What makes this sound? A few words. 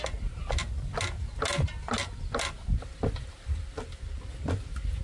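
tapping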